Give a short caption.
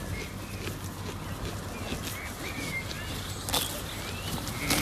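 Zwartbles sheep grazing close by, a short sharp rip each time it tears off a mouthful of grass, with small birds chirping.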